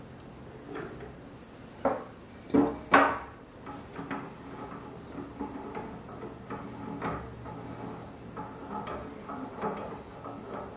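Metal clinks and knocks as a shaper's feed nut is threaded by hand onto its lead screw and handled over a cast iron surface plate: three sharp knocks about one and a half to three seconds in, then lighter clicks.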